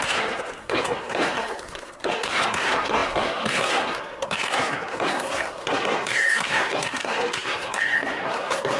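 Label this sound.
gunshots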